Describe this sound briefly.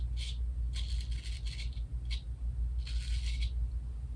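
Gold Dollar 208 straight razor scraping beard stubble through shaving lather: a series of short, faint rasping strokes, about eight in all, with small pauses between them.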